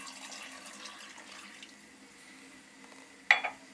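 A mug of water poured into a steel pot of sprouted beans in sauce, splashing for about two seconds. A single sharp knock about three and a half seconds in.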